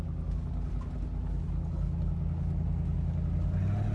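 Off-road SUV's engine heard from inside the cabin while driving a gravel track: a steady low drone that steps up slightly in pitch and grows a little louder near the end as the vehicle accelerates.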